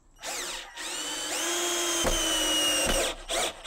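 Mitsushi 12-volt cordless drill driving a 2-inch gypsum screw into wood. A short blip of the trigger comes first, then the motor whines steadily for about two seconds as the screw goes in, its pitch sagging slightly under the load. A few short bursts near the end seat the screw.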